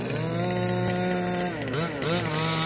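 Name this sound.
RC car engine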